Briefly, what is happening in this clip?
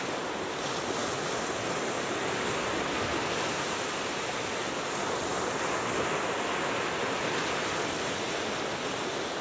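Sea surf breaking and washing up a sandy shore.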